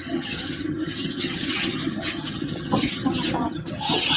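Rustling and rubbing as a fabric backpack is rummaged and a drink bottle pulled out of it: a run of short hissy scrapes, loudest near the end, over a steady low hum.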